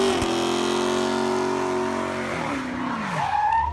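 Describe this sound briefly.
Car engine revving hard during a burnout, climbing in pitch, held high with the rear tyres spinning and hissing on the road.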